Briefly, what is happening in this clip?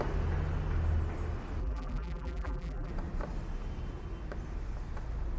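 Classroom room noise.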